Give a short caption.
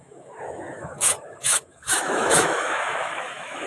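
Fishing tackle being handled close to the microphone while working a squid lure: rasping and rubbing from the rod and reel.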